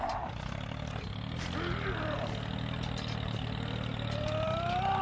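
Tractor engine running steadily with a low drone. Near the end a whine glides up, then falls away.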